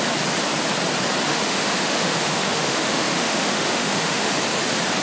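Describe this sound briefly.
A steep mountain cascade: white water rushing over rocks and logs close by, a steady, loud, unbroken rush of water.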